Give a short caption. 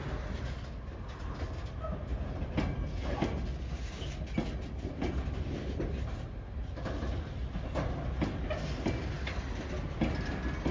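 Freight train of covered hopper wagons rolling past close by: a steady rumble of wheels on rail, broken by an uneven run of sharp clicks and knocks as the wheels pass over rail joints.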